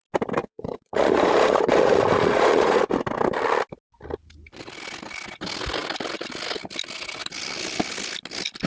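A metal hand file rasping on a carved piece of wood, first in short strokes and then in a louder continuous run. After a break about three and a half seconds in, softer back-and-forth rubbing follows as sandpaper fixed in a hacksaw frame sands a small wooden part.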